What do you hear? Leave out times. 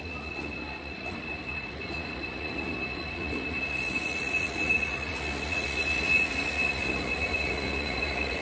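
Passenger express train running on the rails.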